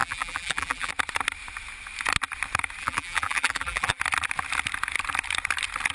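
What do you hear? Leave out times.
Heavy rain hitting a camera mounted on a moving bicycle: a dense, irregular crackle of drops striking the housing over a steady hiss of rain and wet-road spray.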